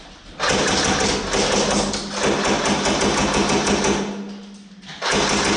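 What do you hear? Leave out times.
Airsoft rifles firing on full auto.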